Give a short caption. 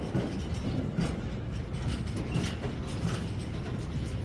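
Mixed freight train's wagons rolling past close by: a steady low rumble of steel wheels on rail.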